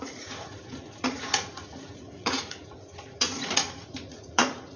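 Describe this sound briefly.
Metal spatula knocking and scraping against a metal kadai while stirring chicken pieces.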